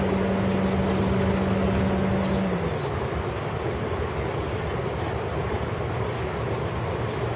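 A steady machine hum over a continuous rushing background noise; about two and a half seconds in, the hum slides down in pitch and stops, leaving the rushing noise.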